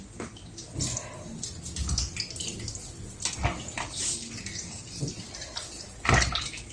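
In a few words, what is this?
water splashing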